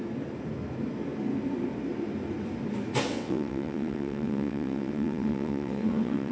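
A steady low rumble of background noise, with one sharp clatter about three seconds in.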